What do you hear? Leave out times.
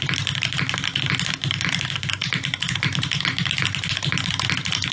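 Fast, steady typing on an Ottantaquattro top-mount mechanical keyboard: lubed Gateron Black Ink V2 linear switches in an undampened aluminium plate, under GMK keycaps, making a quick patter of keystrokes.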